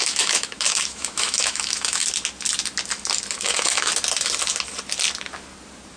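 Crinkling of a mystery pin's packaging being opened by hand: a dense run of small crackles that stops about five seconds in.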